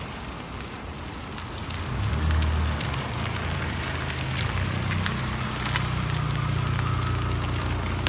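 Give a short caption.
Mercedes-Benz SL (R230) with an all-titanium custom exhaust running at low speed as the car comes up, passes close and pulls away.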